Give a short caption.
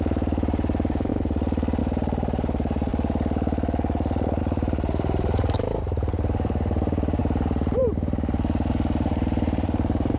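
KTM dirt-bike engine running steadily while riding.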